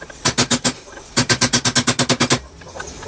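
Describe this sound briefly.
Hammer blows on steel over an anvil, forging a piece of railway spring steel. A few separate heavy blows come first.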